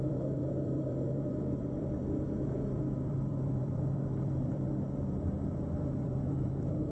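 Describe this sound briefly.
Deep, steady rumbling drone from the dance piece's score, with a low hum held unchanged underneath.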